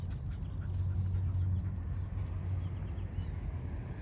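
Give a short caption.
Outdoor dog-walk sounds: a walker's footsteps and scattered light clicks over a low steady rumble on the microphone.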